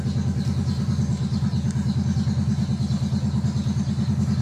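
An engine running at a steady idle, a low, even pulsing hum.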